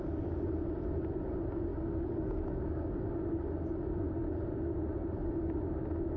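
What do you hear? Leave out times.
Wind and road noise on a bike-mounted camera while cycling, a steady loud rumble.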